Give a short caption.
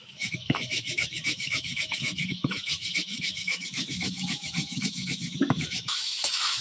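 Stone roller (nora) rolled back and forth over a flat grinding stone (shil) to crush cumin and black pepper into a paste, in rapid gritty scraping strokes.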